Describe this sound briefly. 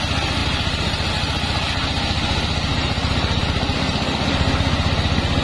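Small engine-driven band sawmill running steadily as its blade saws sengon logs lengthwise, a continuous engine drone with a hiss from the cut.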